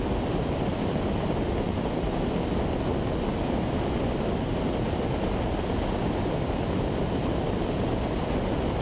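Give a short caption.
Steady rush of airflow over a wing-mounted action camera on a Schweizer 2-33 glider in flight, with wind buffeting the microphone. It is a loud, even, low roar with no engine note.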